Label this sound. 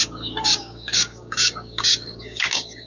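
spray bottle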